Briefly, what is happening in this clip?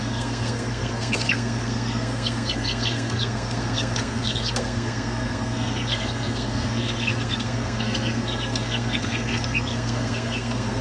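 Young chickens peeping: many short, high chirps scattered throughout, over a steady low hum.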